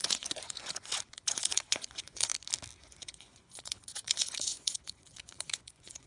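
Foil Pokémon TCG booster-pack wrapper crinkling and crackling as fingers work at tearing it open, dying down near the end.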